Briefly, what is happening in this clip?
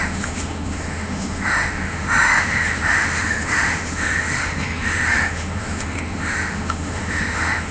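Crows cawing over and over.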